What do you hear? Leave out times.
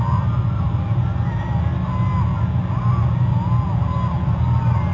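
A dense chorus of many short, overlapping animal calls over a steady low hum.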